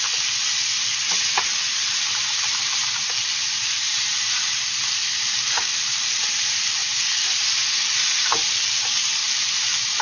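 Chicken pieces sizzling steadily as they brown in a non-stick pan on a portable gas stove. A spatula knocks against the pan now and then, about five times, as the chicken is chopped into smaller chunks.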